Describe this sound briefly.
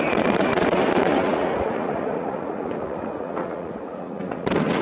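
Fireworks display.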